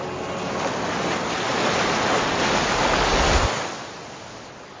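Ocean surf on a rocky shore: a wave swells and washes in, loudest about three and a half seconds in, then drops away sharply to a quieter wash.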